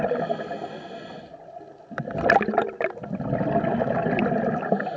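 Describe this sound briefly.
A scuba diver breathing through a regulator underwater.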